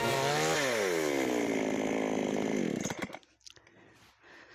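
Promo PSG 45-15 two-stroke chainsaw running at full throttle in a log, then its engine note falls steadily over about two seconds and dies away about three seconds in as the saw stops, leaving only faint rustling.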